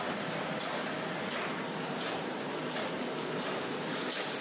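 ZKT-700B window patching machine running, a sharp stroke repeating about every 0.7 seconds over a steady mechanical noise.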